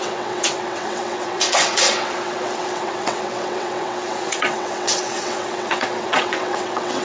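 Scattered light clicks and knocks of cable and tools being handled at a workbench, the loudest about one and a half seconds in, over a steady electrical hum.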